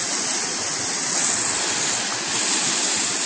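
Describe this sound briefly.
Garden hose spray nozzle shooting a steady jet of water across a pool-cage screen roof, blasting leaves off it.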